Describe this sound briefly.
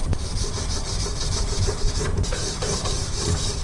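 Charcoal stick scratching and rubbing across medium-surface drawing paper in uneven back-and-forth strokes, some harder and louder than others.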